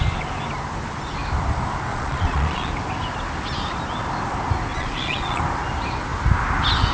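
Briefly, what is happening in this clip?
Outdoor ambience of wind rumbling on the microphone in gusts, with scattered short chirps of small songbirds.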